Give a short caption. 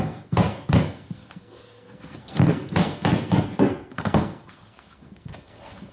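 A tapping block knocked against a scrap of vinyl plank to drive the planks' click-lock joints together, in several bursts of quick knocks.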